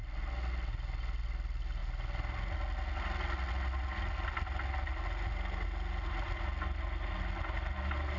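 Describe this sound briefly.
A 31 hp Mud Buddy Hyperdrive surface-drive mud motor runs steadily, pushing an aluminium boat through flooded water.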